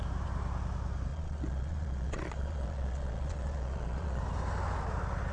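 Harley-Davidson Heritage Classic Softail's V-twin engine running with a steady low throb, with one sharp click about two seconds in.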